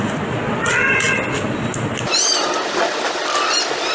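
A metal spoon scraping and clicking through crumbly, hard-set fudge in a paper-lined box. An animal calls about a second in, followed by several short, high, arching calls in the second half.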